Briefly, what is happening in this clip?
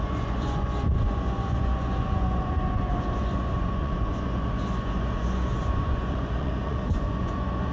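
Steady rushing roar of a fire hose's water spray on a burning pickup, the fire hissing to steam, with a steady machine whine.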